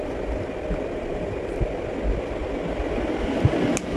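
Steady background noise, with a single light click at the very end as a fingernail prises at the edge of a Samsung Galaxy J2's snap-fit plastic back cover.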